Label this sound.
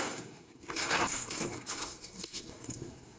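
door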